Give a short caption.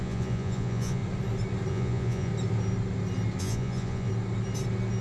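Heavy diesel mining machinery running steadily with a deep drone.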